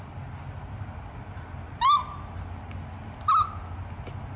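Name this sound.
monkey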